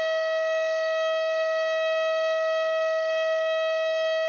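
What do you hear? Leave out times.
Federal Signal STH-10B outdoor warning siren sounding its Alert signal: one loud, steady tone held at a constant pitch, with no rise or fall.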